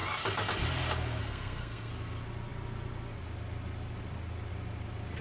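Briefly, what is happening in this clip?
A car engine being started.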